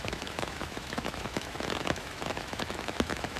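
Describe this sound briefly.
Rain falling on a nylon tarp pitched over a tent, with many separate drops tapping the fabric over a steady hiss.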